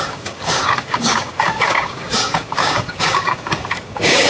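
Screwdriver undoing the plastic bottom-case screws of a Toshiba C640 laptop: a scatter of small irregular clicks and taps of the tool and screws against the case, with a short rustling scrape near the end.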